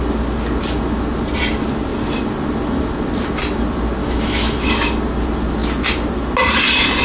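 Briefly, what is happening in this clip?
A spatula scraping and tapping on a cookie sheet among set no-bake cookies: scattered light clicks.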